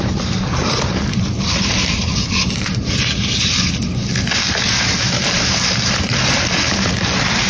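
Green-dyed gym chalk crumbling and crunching as bare hands squeeze it and break pressed chunks apart: soft powdery crackles with a few sharper cracks, the clearest about four and a half seconds in, over a low steady hum.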